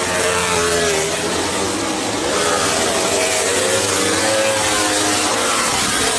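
MotoGP racing motorcycle engines revving, the pitch wavering up and down, with louder swells about a second in and again near the end.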